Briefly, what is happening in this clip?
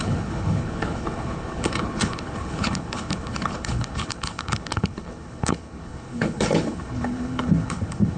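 Irregular small clicks and knocks of a Jumper T18 Pro radio transmitter's plastic case and switches being handled and turned over by hand.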